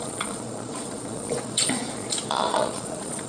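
Drinking from a glass with ice, then a few short sharp clinks and knocks in the second half, the loudest a little under two and a half seconds in, as the glass is handled and set down on the table.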